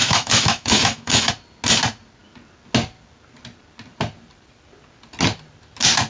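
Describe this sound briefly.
Keys of a 1924 Corona Three folding typewriter being struck one at a time at a slow, two-finger pace, each typebar snapping against the platen.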